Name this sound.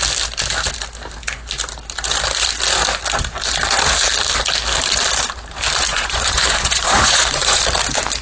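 foil wrapper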